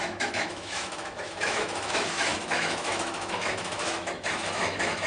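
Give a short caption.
Otis passenger elevator car travelling upward, with a continuous clattering rattle of dense clicks and knocks from the car and its shaft.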